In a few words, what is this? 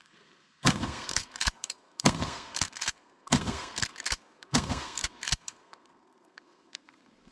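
shotgun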